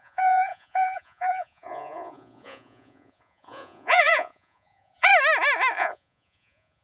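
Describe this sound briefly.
A man imitating a dog with his voice: a quick run of yelps.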